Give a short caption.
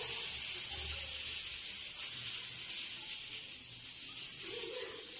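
Masala-coated eggplant slices sizzling in ghee on a hot tawa, a steady high hiss.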